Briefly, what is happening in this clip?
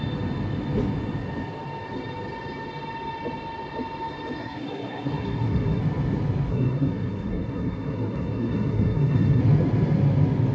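PKP Intercity ED250 Pendolino electric trainset rolling slowly past along the platform.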